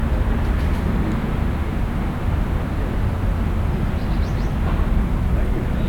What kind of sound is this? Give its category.
Soundscapes > Nature